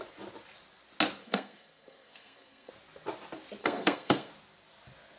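A handful of sharp clicks and knocks from makeup items being handled, including an eyeshadow palette, with the loudest pairs about half a second in and about three and a half seconds in.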